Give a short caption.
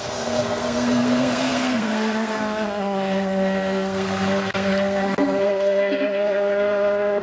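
Rally car engine at high, steady revs with a rasping tone.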